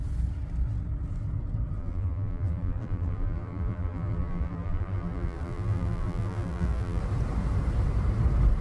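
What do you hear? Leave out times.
Car interior road noise.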